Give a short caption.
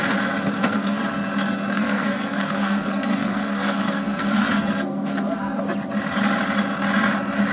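CNC router's stepper motors driving the axes through an automatic centre-finding probe cycle.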